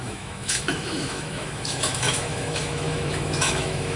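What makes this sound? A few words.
cutlery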